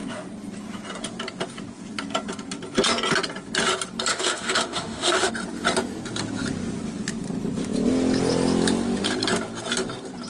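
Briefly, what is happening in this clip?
Irregular metal-on-metal clinks, knocks and scrapes as sheet-metal parts of a used-oil stove burner and a stainless steel pot are handled and set against each other.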